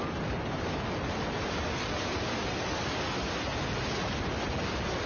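Loud, steady rushing noise of wind and rough sea, with wind buffeting the microphone.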